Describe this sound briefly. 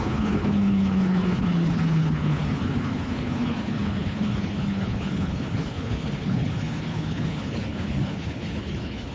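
Electric tram running, heard from inside the car: a steady motor hum over a low rumble of the wheels on the rails.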